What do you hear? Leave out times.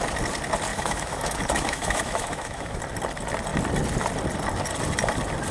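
Mountain bike riding noise picked up by a bike-mounted camera: knobby tyres rolling over a leaf-covered dirt trail, wind on the microphone, and the bike knocking and rattling over bumps.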